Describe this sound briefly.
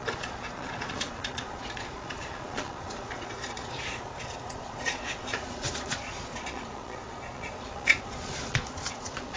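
Paint masking being peeled off a painted plastic model kit body: faint scattered ticks, crackles and small rubbing sounds of masking lifting and fingers handling the plastic.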